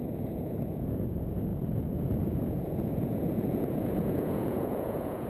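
Wind rushing over the camera microphone in flight under a tandem paraglider: a loud, steady rumbling buffet that swells through the middle.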